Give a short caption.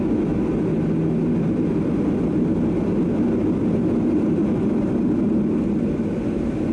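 Boeing 737-800's CFM56-7B jet engines at taxi power, heard from inside the cabin as a steady, deep hum.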